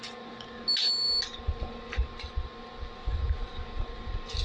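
Card payment terminal at a store checkout gives one short, high beep about a second in, as a card payment is processed. Scattered light clicks and knocks follow, over a steady faint electrical hum.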